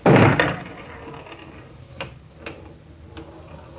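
One loud thunk from a coin-operated pinball slot machine as a ball is shot into the playfield, then three faint ticks as the ball strikes the pins on its way down.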